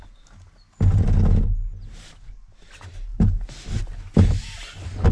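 Handling noise close to the camera: an irregular run of knocks, bumps and rubbing scrapes as the camera is moved and gear shifts on the paddle board.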